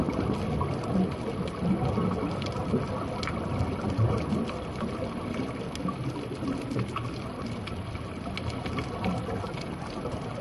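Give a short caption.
Underwater reef ambience: a faint, even wash of water noise with scattered sharp clicks all through.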